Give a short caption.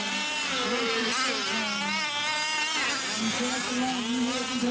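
Several 1/5-scale gas RC off-road trucks racing, their small two-stroke engines revving up and down over one another.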